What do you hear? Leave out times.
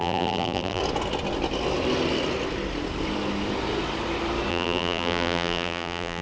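Modified Corvette C7 Z06's supercharged V8 running.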